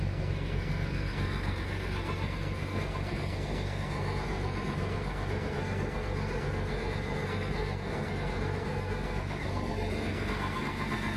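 Heavy truck's diesel engine idling steadily with an even low throb.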